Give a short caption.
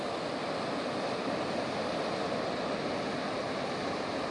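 Steady rush of churning sea water with some wind, an even noise without a break.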